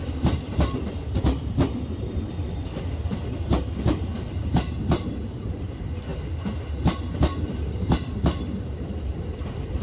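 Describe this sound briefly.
JR West 281 series electric limited-express train coming into the station and passing close.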